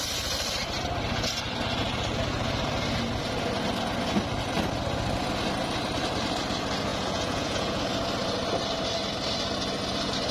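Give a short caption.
Engine-driven homemade circular sawmill running, its large blade ripping lengthwise through a trembesi (rain tree) log, a steady loud drone with the cutting noise.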